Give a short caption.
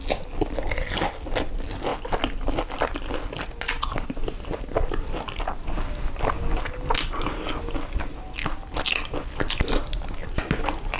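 Close-miked eating: biting into and chewing battered fried squid, with many irregular crisp crunches and wet mouth clicks.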